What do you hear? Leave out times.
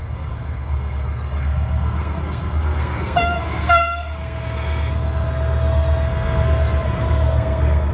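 Diesel locomotives of a freight train rumbling as they approach and pass.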